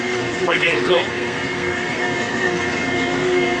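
A McCormick XTX tractor's diesel engine running steadily at about 1800 rpm, heard from inside the cab as the tractor drives across a wet, muddy field. It is a constant drone with several steady tones held through it. A brief spoken remark comes about a second in.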